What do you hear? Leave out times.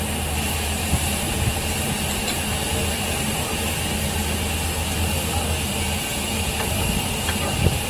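Narrow-gauge saddle-tank steam locomotive standing in steam, hissing steadily.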